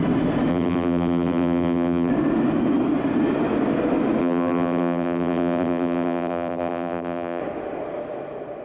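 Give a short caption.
Alstom Citadis tram running, first as a steady rumble heard inside the moving car.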